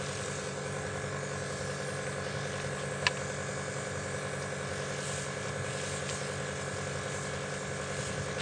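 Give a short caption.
A compressed-air paint spray gun hissing as it sprays, over the steady running of an air compressor.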